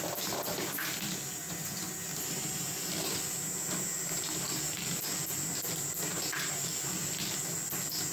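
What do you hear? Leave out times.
A Fischertechnik ball machine running: small steel balls rolling and rattling along plastic tracks and a plastic chain conveyor clattering steadily, over a thin steady whine.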